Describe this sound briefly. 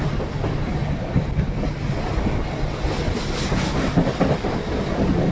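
Rail flatcars of a ribbon rail train, loaded with long welded rail, rolling past with a steady rumble and wheels clacking over the track.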